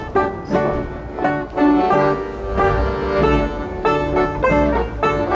Berlin - Gudruns Kulturraum, Klezmer sounds
the recordist, on his way home, was attracted by klezmer like sounds in front of Gudruns Kulturraum.